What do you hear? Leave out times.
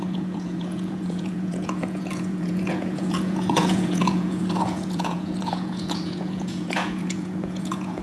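Samoyed puppy chewing and crunching a frozen treat.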